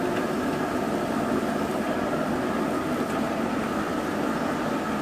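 Recteq RT-B380 Bullseye pellet grill running hot: a steady rushing noise from its combustion fan and fire, with a faint hum.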